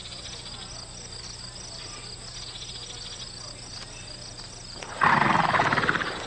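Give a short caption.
Crickets chirping steadily in a rapid, even pulse.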